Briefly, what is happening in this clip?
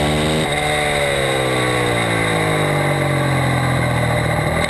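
Sport motorcycle engine at racing speed, heard from a camera mounted low on the bike.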